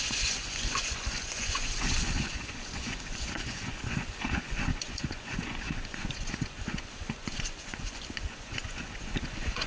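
Mountain bike ridden fast over rough ground: an irregular run of knocks, thumps and rattles as the bike and rider take the bumps. There is tyre hiss over leaf litter at the start and a louder stretch of thumps near the end.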